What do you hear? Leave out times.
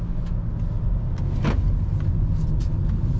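Cabin noise inside a 2020 Hyundai Sonata on the move.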